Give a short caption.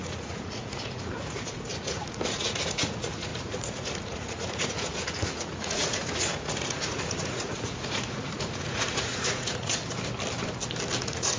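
Mal-Shi puppies, nearly three weeks old, crawling and scrabbling on fleece bedding.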